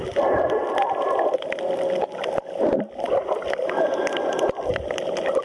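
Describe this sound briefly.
Muffled underwater water noise picked up by a waterproof camera's built-in microphone while submerged: a steady dull sloshing and gurgling, with faint short tones coming and going.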